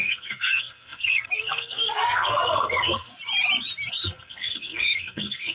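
A brood of turkey poults and chicks peeping constantly in quick, high chirps, with a louder, lower, rougher burst of sound lasting about a second, starting about two seconds in.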